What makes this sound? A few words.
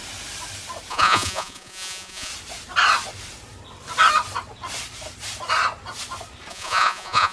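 chicken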